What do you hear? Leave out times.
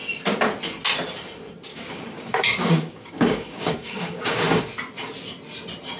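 Metal tapping and clinking as a sewing machine head is assembled by hand.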